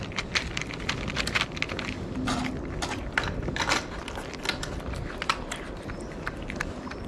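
Two cats eating wet food and dry kibble from a plastic tray close to the microphone: quick, irregular chewing, crunching and smacking clicks.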